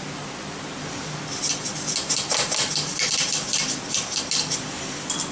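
A faint, quick, irregular run of light, crisp clicks and scratches, starting about a second in and bunched over about four seconds.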